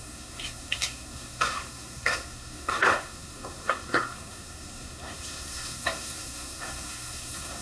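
Metal kitchen utensils knocking and clacking against a frying pan on the stove, with a handful of sharp clacks and the loudest about three seconds in. A faint sizzle of food frying sits underneath.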